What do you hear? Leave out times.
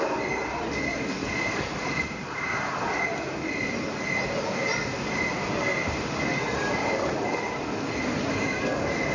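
Ride train rolling through a dark ride, with a steady rumbling clatter of the cars on the track.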